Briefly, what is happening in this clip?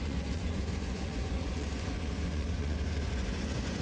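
Soviet-built M62 diesel locomotive's two-stroke V12 diesel engine working as it hauls passenger coaches past, a deep steady rumble with the rolling noise of the wheels on the rails.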